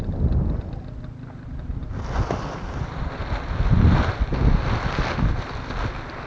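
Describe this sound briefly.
Wind buffeting a helmet camera's microphone in gusts.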